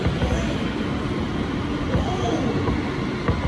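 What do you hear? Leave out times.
Siemens-propulsion R160B subway car moving along a station platform, heard from inside the car.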